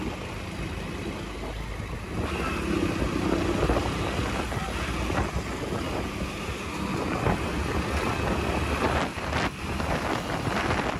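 Wind rushing over the microphone with the road and engine noise of a Hero Passion Plus motorcycle being ridden at speed.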